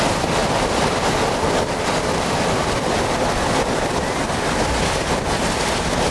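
Steady rush of wind buffeting the microphone, mixed with road and engine noise from a moving car, heard from inside the car.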